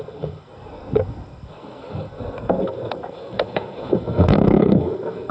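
Bicycle rolling along a rough tarmac lane, with scattered clicks and rattles from the bike and a loud rush of noise lasting about half a second near the end.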